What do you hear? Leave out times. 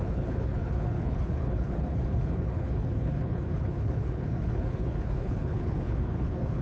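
Automatic tunnel car wash machinery heard from inside the car's cabin.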